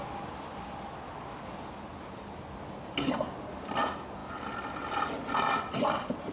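Automatic transmission fluid gurgling as it is poured from a bottle through a nozzle into the fill hole of a ZF 6HP automatic gearbox, with several short glugs in the second half as the bottle empties.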